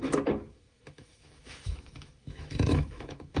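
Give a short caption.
Carving knife slicing chips off a basswood figure held in the hand, in irregular short strokes with brief pauses between them.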